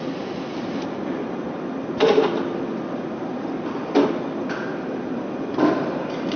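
Steady industrial air noise of a paint shop, broken by four sharp metallic clanks a second or two apart, the last ringing briefly.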